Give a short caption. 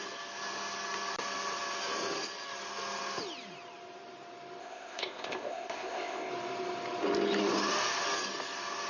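Table saw running with a steady motor hum, its spinning blade biting into wooden boards again and again in short cuts, each cut a louder rasp over the hum.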